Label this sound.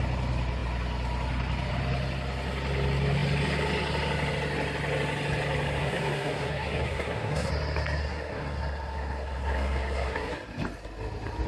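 motorhome engine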